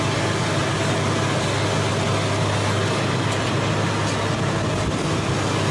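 Heavy diesel engine of a long-reach demolition excavator running steadily, with a deep, even hum.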